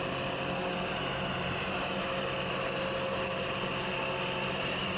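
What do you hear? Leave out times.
Boat diesel engine running with a steady drone and hum over a constant wash of noise.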